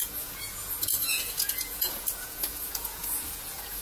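Small metal wall-mount brackets and their hardware clicking and clinking as they are handled and set against the wall: about five sharp, separate clicks, the loudest about a second in.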